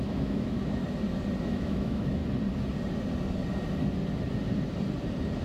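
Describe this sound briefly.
North Wind car wash dryer's blowers running, a loud steady rush of air with a high whine from the fans, heard from inside the car.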